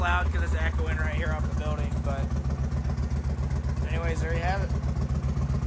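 2020 Indian Challenger's warm PowerPlus V-twin idling steadily through a Freedom 2-into-1 turn-out exhaust, on Stage 2 cams and a Stage 2 reflash.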